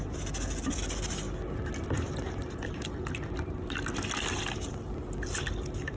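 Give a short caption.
A plush makeup remover pad being rubbed and swished by hand in a bowl of water: wet squishing and splashing.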